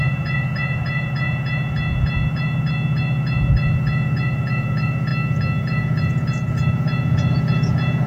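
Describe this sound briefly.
Railroad grade-crossing warning bell ringing in a fast, steady rhythm, over a low rumble that slowly grows louder as a Metra commuter train approaches.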